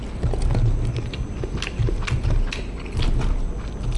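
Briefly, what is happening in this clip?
A steady electrical hum.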